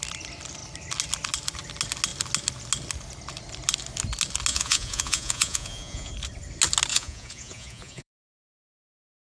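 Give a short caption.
Lighter igniters being clicked over and over without catching, worn-out lighters that won't light.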